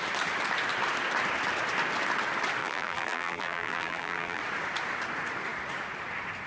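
Audience applauding, the clapping fading gradually toward the end.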